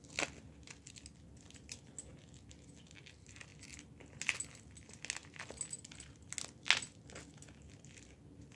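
Clear plastic protective film crinkling and crackling as it is picked and peeled off a watch's metal link bracelet, with light clicks of the links shifting in the hand. Soft and intermittent, with the sharpest crackle about seven seconds in.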